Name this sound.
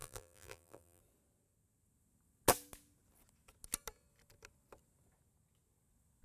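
air pistol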